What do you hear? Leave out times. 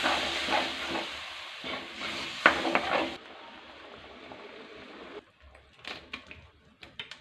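Masala frying in a steel kadhai, stirred and scraped with a metal skimmer that clinks on the pan.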